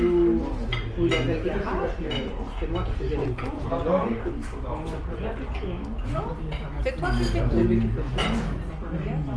Inner field recordings when its too cold outside :)
PCM-M10, internal microphones.
Schaerbeek, Belgium, 3 February 2012, ~15:00